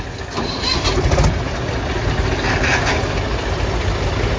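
Diesel tractor engines running at close range, growing louder about a second in, with a few sharp clicks around then. The nearest is a Mahindra 265 DI's three-cylinder diesel.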